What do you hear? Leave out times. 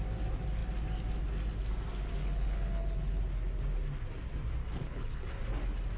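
Suzuki Eeco's 1.2-litre four-cylinder engine running under way, with steady low rumble and road noise; the engine note drifts down and up a few times as the van changes speed.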